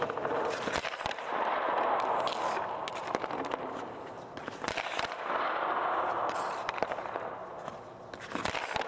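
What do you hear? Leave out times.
A hockey drill on an ice rink: a shooter fires puck after puck at a goaltender.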